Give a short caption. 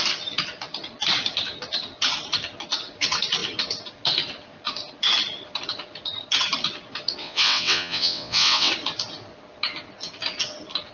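Computer keyboard typing: quick runs of irregular keystrokes broken by short pauses, as values are entered into a table.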